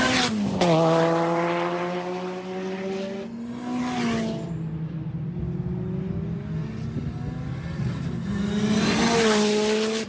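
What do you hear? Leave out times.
Subaru and Mitsubishi performance cars passing at speed one after another, each engine note swelling and dropping in pitch as it goes by, about seven passes in all. A steady low engine tone runs underneath.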